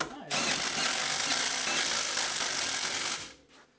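Impact wrench hammering in one loud burst of about three seconds, after a couple of sharp knocks.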